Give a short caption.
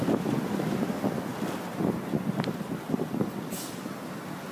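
City bus in motion heard from on board.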